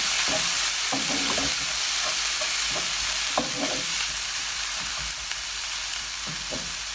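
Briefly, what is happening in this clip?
Freshly added water sizzling in a hot non-stick pan of instant noodles and vegetables, slowly fading, while a wooden spoon stirs and scrapes against the pan with scattered knocks.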